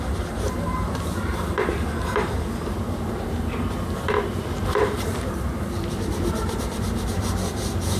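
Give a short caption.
Pastel stick rubbing on drawing paper as an area is coloured in dark brown, with a few short sharp clicks and taps.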